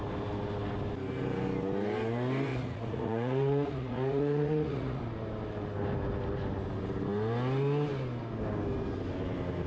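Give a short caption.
Small scooter engine under way, its pitch swinging up and down several times as the throttle is worked.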